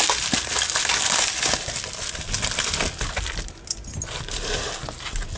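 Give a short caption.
Plastic bubble wrap crinkling and crackling as it is pulled open by hand to free a padlock.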